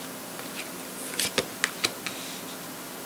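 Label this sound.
tarot cards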